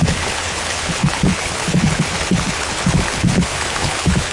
Rain in the evening, Taavi Tulev